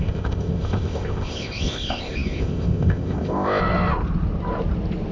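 Wind rumbling on the microphone over water around a small aluminium fishing boat, while a fish is played on a bent rod. Two brief higher-pitched sounds come through, about one and three seconds in.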